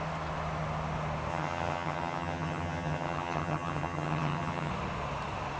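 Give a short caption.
Boeing 737-700's CFM56 jet engines running at taxi power: a steady rushing drone with a low hum that fades out and comes back. A few sharp clicks break it.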